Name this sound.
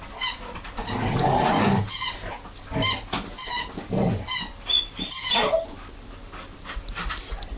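dog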